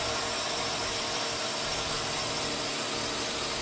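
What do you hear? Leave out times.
Steady engine drone with a high hiss and a faint whine, of the kind heard from an aircraft in flight.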